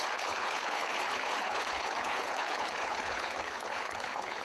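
A small group of people applauding, the clapping gradually dying away.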